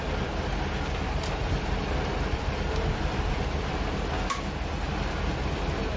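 Wind rushing over the microphone, a steady hiss with a low, gusting rumble beneath it. Two faint clicks of small things being handled, about a second and a half and four and a half seconds in.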